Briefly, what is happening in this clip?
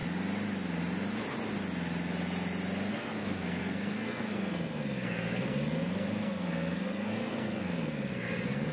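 Turbocharged Toyota 2C four-cylinder diesel engine revved up and down over and over.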